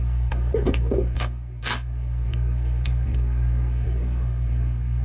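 Sticky contact paper being peeled off a resin-coated panel, giving a few short crackles and snaps in the first two seconds, over a steady low hum.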